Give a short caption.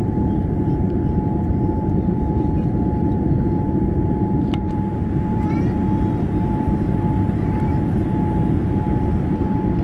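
Steady engine and airflow rumble in the cabin of a Boeing 787 climbing after takeoff.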